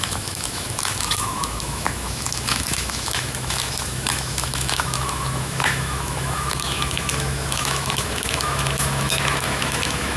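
Eating at a table by a baby macaque and a woman: scattered small clicks and crackles, over a low steady hum.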